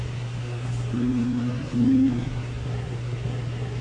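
A short two-note hum from a voice, each note held flat, about a second in, over a low steady background hum.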